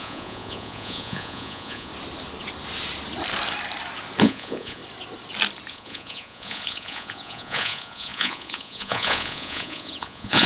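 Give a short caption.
Chopped raw meat being mixed with herbs, garlic and spices in a bowl: irregular wet, sticky sounds with sharp clicks.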